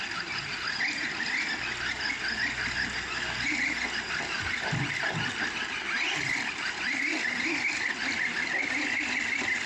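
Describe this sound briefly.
Small electric RC monster truck driving and spinning on smooth tiles: high motor whine with fluttering tyre squeal, going on throughout.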